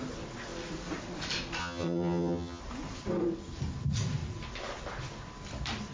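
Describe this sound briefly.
A few short bursts of low voices, with several sharp knocks and clicks of a microphone and its boom stand being handled and adjusted.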